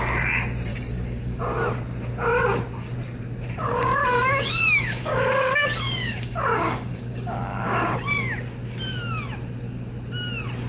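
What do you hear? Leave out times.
Very young kittens mewing.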